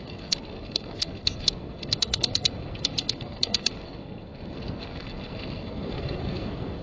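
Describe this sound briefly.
Mountain bike descending a dirt forest trail, filmed from the rider: a steady rushing rumble of riding noise.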